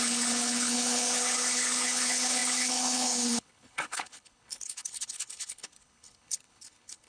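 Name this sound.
rotary tool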